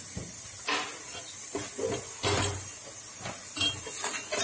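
Steel spoon knocking and scraping against a small steel pot while stirring jaggery dissolving into syrup. A few sharp clinks: one about a second in, one about halfway, and several close together near the end.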